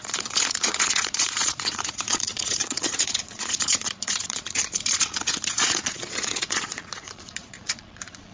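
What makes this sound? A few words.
plastic bag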